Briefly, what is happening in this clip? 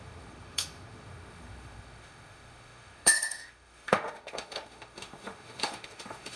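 A spoon, a coffee jar and a ceramic mug clinking and tapping while coffee is spooned into the mug: scattered light clicks, a few ringing briefly.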